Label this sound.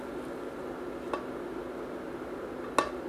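frying bacon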